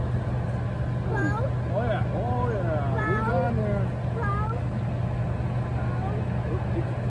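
A steady low hum runs throughout. Over it, from about one and a half seconds in until past four seconds, a person's voice is heard more quietly, rising and falling in pitch without clear words.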